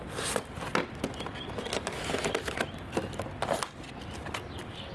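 A cardboard box being opened and unpacked by hand: flaps pulled open and packaging handled, with a few sharp knocks and scrapes of cardboard and a clear plastic tray.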